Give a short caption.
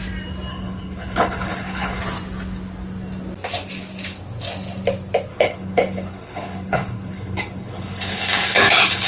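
Metal utensils clinking against pots.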